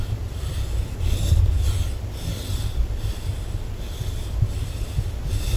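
A climber breathing hard, close to the microphone: short hissing breaths roughly every second, over a low rumble of wind on the microphone.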